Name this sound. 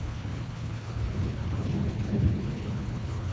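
rain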